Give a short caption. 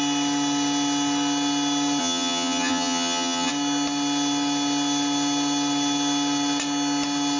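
CNC engraving machine running as its cutter engraves lettering into a plastic plate. It makes a steady hum of several fixed tones.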